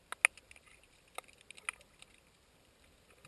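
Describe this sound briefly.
Underwater ambience picked up by a camera held below the surface.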